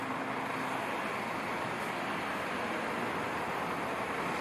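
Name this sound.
fire engine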